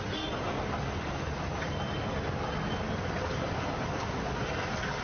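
Steady low rumble with a light hiss over it, and one brief clink just after the start.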